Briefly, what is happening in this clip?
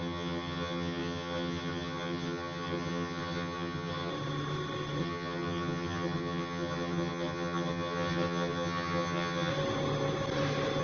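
Puffing snack extruder running.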